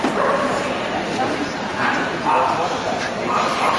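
A dog vocalizing a few times over the indistinct chatter of a crowd.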